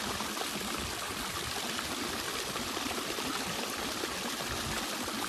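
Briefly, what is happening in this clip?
Waterfall rushing.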